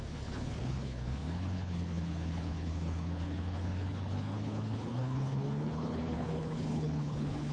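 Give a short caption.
Stand-up jet ski's two-stroke engine revving up and down as the rider pulls away from a deep-water start and rides off.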